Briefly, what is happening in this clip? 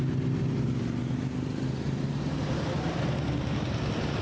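A convoy of many motorcycles, mostly cruisers and large touring bikes, riding past one after another. Their engines run continuously, with engine notes rising and falling as each bike goes by.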